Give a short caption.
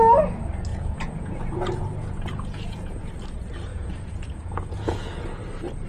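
Wet eating sounds of people eating rice and curry by hand: faint scattered mouth smacks and clicks over a steady low hum.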